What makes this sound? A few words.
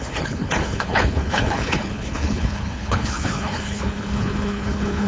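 truck engine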